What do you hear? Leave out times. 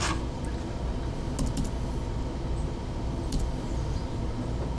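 Background room noise: a steady low hum with a faint steady tone, broken by about six brief sharp clicks or knocks at scattered moments.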